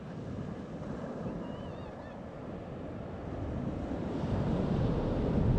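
Ocean surf washing up onto a sandy beach, with wind buffeting the microphone. The wash of the surf swells louder about four seconds in. A few faint high chirps come through about two seconds in.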